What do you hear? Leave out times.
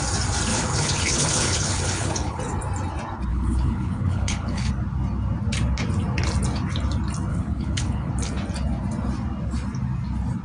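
Kitchen tap running into a stainless steel sink, the water splashing over vegetables and raw chicken as they are rinsed.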